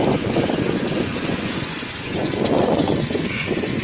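Loud low rumbling noise without any clear pitch, swelling and easing in irregular surges, strongest at the start and again about three seconds in.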